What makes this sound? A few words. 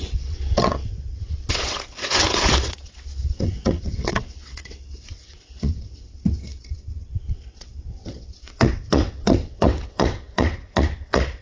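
wood splitting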